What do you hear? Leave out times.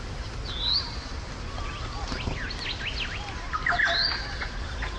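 Birds calling.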